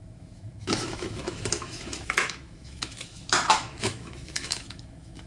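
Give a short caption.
Hard plastic toy packaging and a plastic bird cage being handled and opened by hand: irregular clicks, taps and crinkles.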